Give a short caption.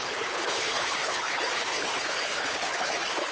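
Small rocky mountain creek rushing and burbling steadily over stones.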